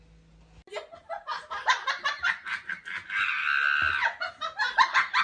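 A person laughing in rapid pulses that start about a second in, with a held, high-pitched squealing stretch in the middle.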